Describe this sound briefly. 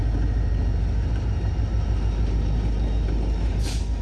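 AVR SD40-2R diesel-electric freight locomotive approaching and passing: its engine drone grows steadily louder.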